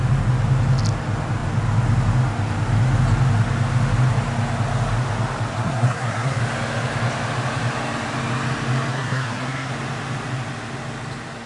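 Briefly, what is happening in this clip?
A 1965 Ford Mustang fastback's engine accelerating.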